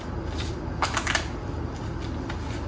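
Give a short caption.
A few light clicks and taps over a low steady hum.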